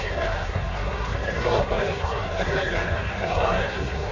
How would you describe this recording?
Ketagalan Boulevard, Rode NT4+Zoom H4n